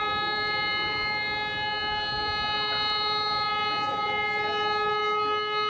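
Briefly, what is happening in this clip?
Civil defence siren sounding one long, steady, unwavering tone.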